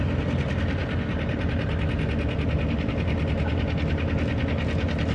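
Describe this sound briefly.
Vintage John Deere two-cylinder tractor engine working hard under load as it pulls a weight-transfer sled, its exhaust beating in a steady, rapid rhythm with no let-up.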